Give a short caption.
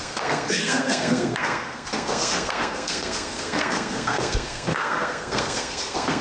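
Footsteps thudding on a stairway as several people climb, with short bursts of indistinct voices in between.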